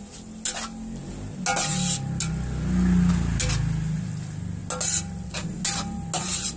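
Metal spatula scraping and knocking against a wok in irregular strokes, stirring diced meat, onion and corn that sizzle steadily as they fry. A low rumble swells around the middle.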